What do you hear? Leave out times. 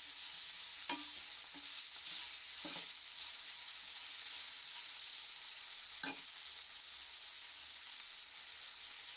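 Boneless chicken, capsicum and spring onions sizzling in oil in a hot wok, with a metal spatula scraping and tapping against the pan at irregular moments as the food is stirred.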